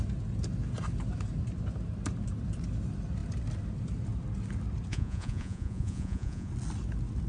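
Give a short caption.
Steady low rumble of the air-conditioning and ventilation inside an Airbus A321neo passenger cabin, with a few light clicks and knocks scattered through it.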